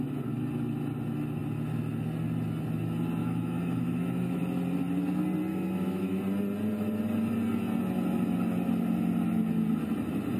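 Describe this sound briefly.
BRP snowmobile engine running while under way on a trail. Its pitch rises and falls several times as the throttle is opened and eased.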